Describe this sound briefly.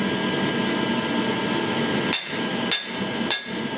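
Hand hammer blows ringing out on a handled tool held against hot steel on an anvil, in quick groups of three to five strikes with pauses between. Under them a forging press's machinery drones steadily, heard alone before the first blow and after the last.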